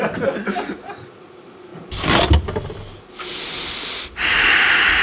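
A refrigerator being opened: a dull knock a little over two seconds in, then a steady hiss.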